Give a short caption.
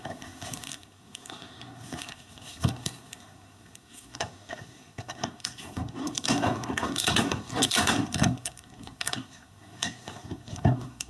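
Metal screwdriver prying and scraping inside a hard plastic BottleLox bottle security cap: irregular clicks, scrapes and knocks.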